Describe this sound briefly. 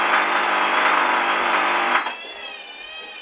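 Hoover Dynamic washing machine on its first intermediate spin: the drum spins fast with a loud, steady rush and a high, wavering motor whine.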